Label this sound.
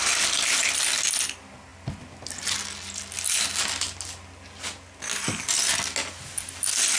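Lego pieces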